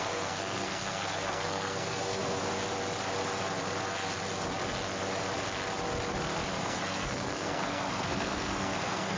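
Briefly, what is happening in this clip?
Small police helicopter's turbine engine and rotor running on the ground after landing: a steady hum over a continuous high hiss.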